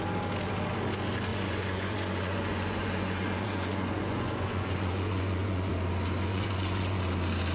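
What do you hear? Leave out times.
Green Climber LV500 remote-controlled tracked flail mower, an engine of about 50 horsepower, running steadily with its hammer flail cutting through gorse.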